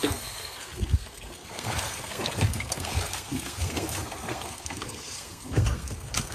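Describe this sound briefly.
Seawater splashing and dripping off a scuba diver and his gear as he climbs a dive-boat ladder out of the sea, with scattered low thumps.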